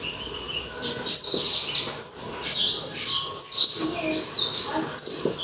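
Small birds chirping: a rapid, continuing series of short, high chirps that sweep downward in pitch.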